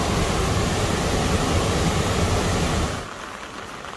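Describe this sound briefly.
Steady hiss of rain and running water.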